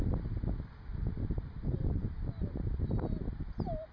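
A dog whining briefly near the end, a short high rising whimper followed by a falling whine, over a steady rumble of wind on the microphone.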